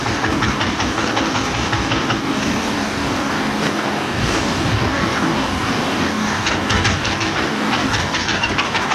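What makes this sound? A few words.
demolition excavator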